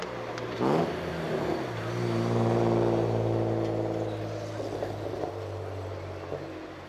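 Car engine revving with a quick rising sweep about half a second in, then pulling away with a steady exhaust note that is loudest a second later and slowly fades.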